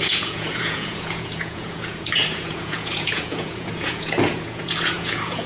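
Close-miked eating sounds: wet chewing and smacking on rotisserie chicken dipped in cheese sauce, with small crackles and three sharp clicks about two seconds apart, over a steady low hum.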